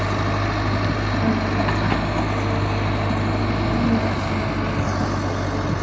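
Diesel engine of a Caterpillar hydraulic excavator running steadily with a constant low hum while it swings and tips a bucket of soil into a dump truck.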